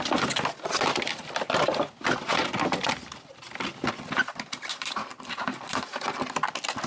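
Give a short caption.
Cardboard packaging and tape being handled and pulled apart by hand.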